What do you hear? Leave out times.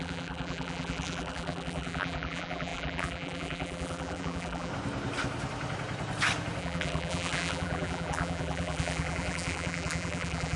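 Hero Honda Hunk's 150 cc single-cylinder four-stroke engine idling steadily.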